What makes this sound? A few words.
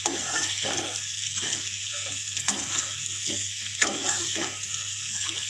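frying food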